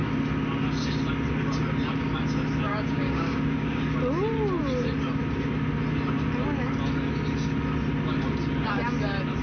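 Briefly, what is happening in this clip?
A train running, heard inside the passenger carriage.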